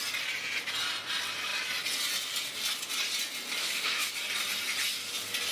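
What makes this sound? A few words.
rattling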